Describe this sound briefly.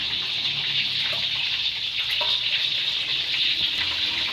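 Tofu deep-frying in hot oil in a wok.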